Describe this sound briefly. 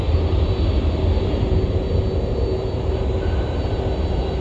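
Airliner engines running loud.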